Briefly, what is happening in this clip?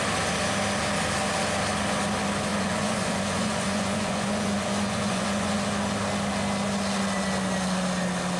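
1973 Caterpillar 983 Traxcavator's diesel engine running steadily under load as the track loader climbs a slope with a full bucket.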